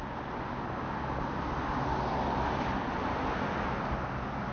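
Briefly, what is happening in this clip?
Road traffic on a city street.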